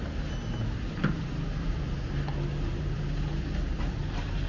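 Steady low rumble of street traffic and vehicle engines, with a single sharp knock about a second in.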